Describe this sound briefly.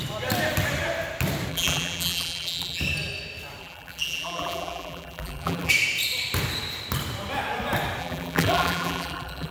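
Basketball bouncing on a hardwood gym court as it is dribbled, with many short sneaker squeaks and players' voices, echoing in a large hall.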